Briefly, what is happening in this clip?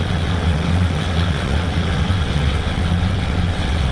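A patrol vessel's water-jet propulsion is running hard, its discharge rushing and churning the water at the stern over a steady low engine hum.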